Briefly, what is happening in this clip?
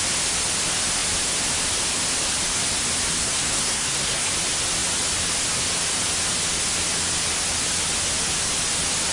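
Loud, steady rush of airflow over an outside-mounted camera's microphone on a single-engine light aircraft in flight, a hiss with no breaks.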